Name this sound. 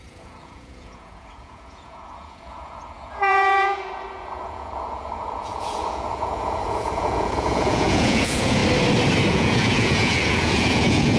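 train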